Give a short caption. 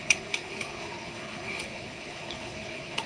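Small wire whisk beating raw eggs in a glass bowl.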